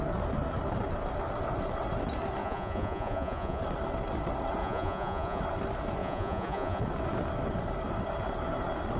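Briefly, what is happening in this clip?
Super73 S2 electric bike under way: steady wind rumble on the chest-mounted action camera's microphone, with tyre and road noise and a faint steady whine.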